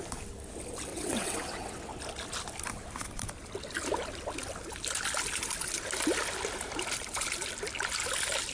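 Small splashes and trickling of shallow lake water at the shoreline as a released bass flaps in a few inches of water, with a run of quick splashes in the second half. A single sharp knock about three and a half seconds in.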